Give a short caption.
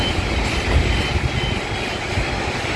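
Distant Airbus A320neo jet engines on the landing rollout: a low, uneven rumble as the airliner slows on the runway.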